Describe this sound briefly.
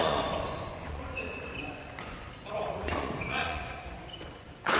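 Badminton doubles rallies: repeated sharp racket hits on the shuttlecock and players' feet thudding on the wooden gym floor. Players' voices call out between and during the rallies, in a large hall.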